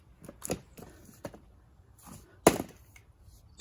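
Axe blows on firewood at a chopping block: a few lighter knocks in the first half, then two sharp, loud strikes about a second apart near the end.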